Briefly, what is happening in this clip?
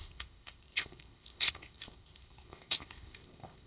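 Close-up chewing of a fried chicken sandwich.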